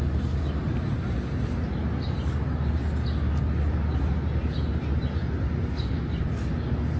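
Outdoor city ambience: a steady low rumble with short, faint high chirps every second or so.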